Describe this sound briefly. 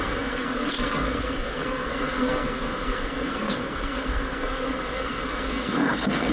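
Bees buzzing steadily.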